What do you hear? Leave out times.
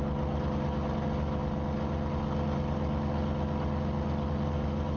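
The Rolls-Royce Merlin V12 of the Voodoo P-51 Mustang racer, heard from inside the cockpit.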